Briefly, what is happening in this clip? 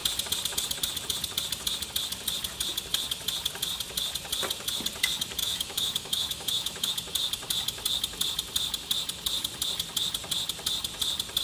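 PM Research model steam engine running on live steam, its exhaust and valve gear making a fast, even ticking beat.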